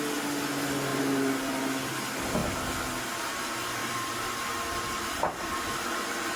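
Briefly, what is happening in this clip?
Horizontal band sawmill running, its band blade cutting lengthwise through a log with a steady hissing whine over the hum of the drive.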